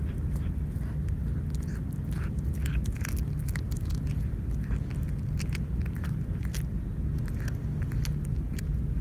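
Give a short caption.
A cat chewing a rat up close.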